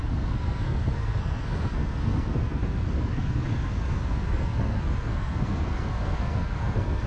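Wind buffeting the microphone, a dense low rumble under a steady hiss, with the ferry's running noise mixed in.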